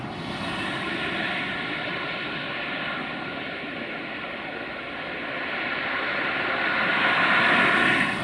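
Quadcopter drone's motors and propellers whirring: a steady whine over a hiss that grows louder over the last few seconds and then drops off sharply just before the end.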